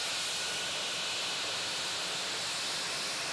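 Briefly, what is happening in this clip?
Handley Page Victor K2's four Rolls-Royce Conway jet engines running up while the bomber stands still.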